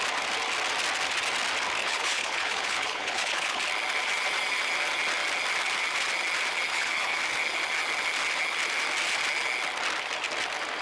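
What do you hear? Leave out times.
Road bikes in a racing bunch: steady tyre and wind noise with the high buzz of freewheel hubs ratcheting while coasting.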